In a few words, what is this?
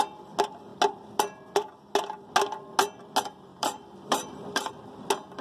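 baler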